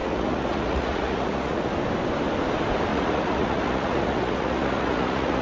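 Steady mountain wind blowing: an even, deep rushing with no gusts, breaks or other events.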